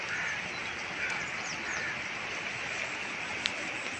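Steady rushing noise of floodwater spreading across fields, with a few faint short bird chirps in the first second and one sharp click near the end.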